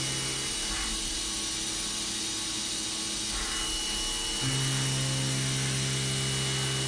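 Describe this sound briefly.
CNC milling machine running a programmed cut, its spindle and end mill machining a round part held in a three-jaw chuck and throwing chips. A steady mechanical hum with a hiss over it.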